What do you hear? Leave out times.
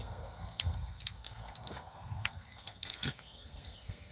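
Footsteps on gritty garden paving: a scatter of short crisp crunches and clicks over a low rumble of wind and phone handling.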